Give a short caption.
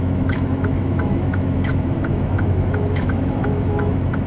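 Steady engine and road drone inside a semi-truck's cab, running down a long steep downgrade.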